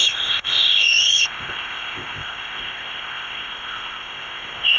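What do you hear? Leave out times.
Bald eagles calling: short bouts of high, thin whistled notes that rise in pitch, repeated with pauses between bouts, over a steady faint hiss.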